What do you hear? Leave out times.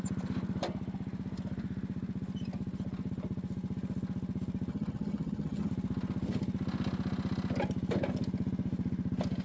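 Small engine of a ride-on backyard train running steadily as it hauls a gondola loaded with old timbers along the track, with a few sharp clicks and knocks from the moving train.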